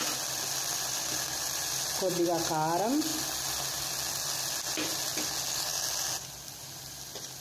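Tomato mixture sizzling steadily in an aluminium pot on a gas stove, with a few light clicks of a spoon. The sizzle cuts off suddenly near the end.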